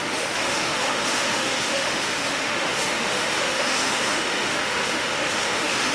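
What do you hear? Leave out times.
Freight train of open box wagons rolling past steadily, with the continuous rumble and rattle of its wheels on the rails.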